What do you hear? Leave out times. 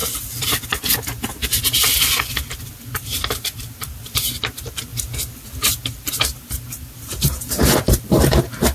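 Sheet of origami paper rustling and crinkling as it is folded and creased by hand.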